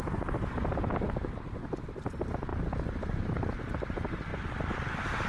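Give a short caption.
Wind buffeting the microphone of a camera on a moving bicycle: a steady rumbling rush.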